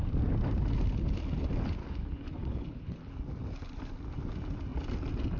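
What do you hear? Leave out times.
Wind rushing over the microphone as a mountain bike rolls fast down a dirt trail, with tyre rumble and rattling from the bike over bumps.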